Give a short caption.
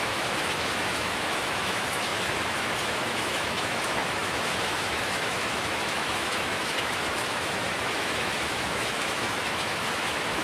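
Heavy rain falling steadily on a wet concrete yard and the plants around it, an even hiss that does not let up.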